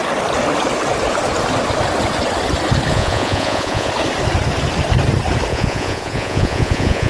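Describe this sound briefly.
Shallow mountain river rushing over stones, a steady hiss of running water.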